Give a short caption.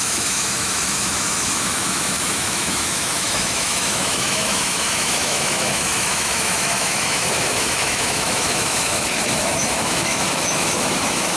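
Rebuilt Bulleid Merchant Navy class steam locomotive running slowly past close by with a steady hiss of steam, growing louder as it approaches.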